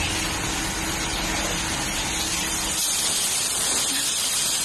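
Pressure cooker on a gas burner hissing steadily as steam escapes past its weight valve: the pot has come up to pressure. A faint low hum underneath drops away about three seconds in.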